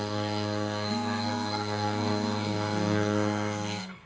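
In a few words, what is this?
tattoo machine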